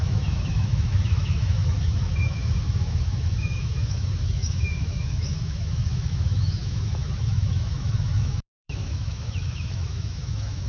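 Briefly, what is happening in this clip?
Outdoor ambience: a steady low rumble under a constant high insect drone, with scattered short bird chirps.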